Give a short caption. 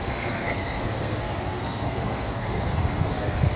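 A steady high-pitched chorus of insects trilling, over a low rumble with a few brief louder bumps.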